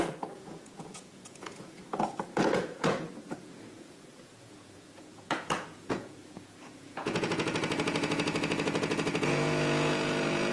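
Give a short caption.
Bosch Tassimo pod machine: several clicks and knocks as a T Disc is loaded and the lid closed.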